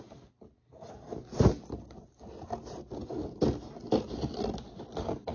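Hands working at a cardboard toy box: irregular scraping and rubbing of cardboard, with a sharper knock about a second in.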